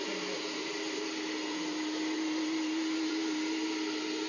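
Handheld hair dryer running steadily: a rush of blown air over a constant motor hum.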